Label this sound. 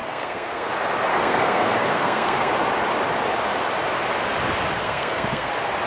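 jet airliner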